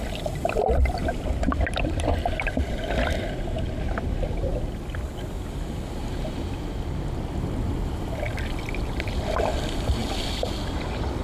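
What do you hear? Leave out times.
Seawater heard at and under the surface, muffled: sloshing and gurgling stirred by a swimmer.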